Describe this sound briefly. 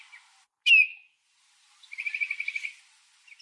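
Baltimore oriole calling.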